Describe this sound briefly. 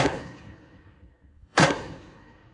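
LMT MRP external-piston rifle with a 14.5-inch barrel, a 5.56 mm carbine, fired unsuppressed in semi-automatic.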